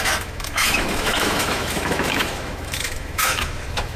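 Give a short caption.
Propane forklift engine running steadily as the forklift moves up, with rattles and sharp metallic knocks.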